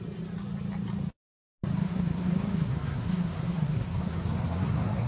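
A steady low rumble, broken by a half-second dropout to silence about a second in.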